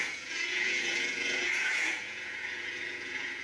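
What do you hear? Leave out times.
Sabertrio CFX lightsaber playing the Kyberphonic KSith crossguard sound font.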